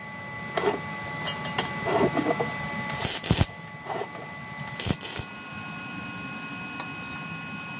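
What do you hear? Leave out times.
A pointed metal tool scratching across the face of a steel car wheel in several short strokes, as lines are marked out on the metal.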